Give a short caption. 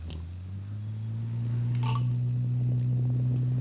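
Small DC motor of a homemade egg beater whirring as its bottle-cap whisk spins in egg in a steel tumbler.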